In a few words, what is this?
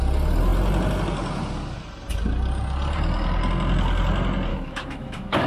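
tipper truck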